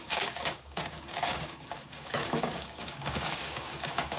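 Crinkling and rustling of a shopping bag and its contents being handled, in short irregular spurts.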